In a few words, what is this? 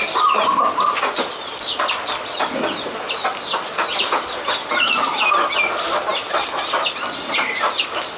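chicken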